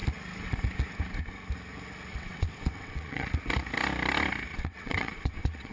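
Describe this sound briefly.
Honda TRX450R quad's single-cylinder four-stroke engine running, heard through a helmet camera, with many irregular low thumps and knocks over it.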